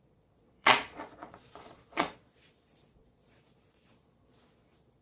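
A bowl knocking down onto a cutting board: a sharp knock about half a second in, a short rattle, and a second knock about a second later. After that comes faint rubbing as a hand works dry spice rub into raw steak.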